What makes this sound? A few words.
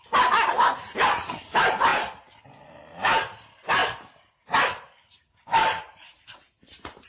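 dog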